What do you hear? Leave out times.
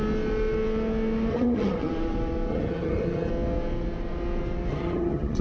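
B-Spec race car's engine at full throttle, climbing slowly in pitch.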